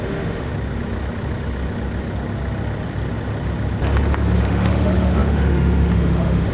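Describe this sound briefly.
Car engines running at low speed as cars move about a car park.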